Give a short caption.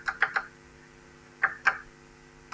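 Chalk on a blackboard during writing: irregular short taps and scratches, often in quick clusters, over a faint steady hum.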